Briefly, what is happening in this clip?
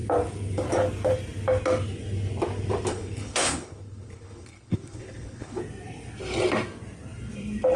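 A wooden spatula scraping and knocking against a nonstick saucepan while stirring thick ground masala paste as it is sautéd, until the oil separates and the raw smell goes. The strokes are irregular.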